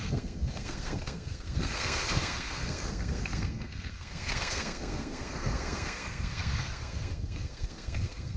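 Wind rushing over the microphone while skis hiss over the snow, swelling in surges every couple of seconds.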